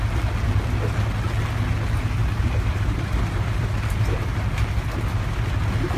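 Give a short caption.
Steady low drone of a boat's engine running at idle, under an even hiss of light rain falling on the sea.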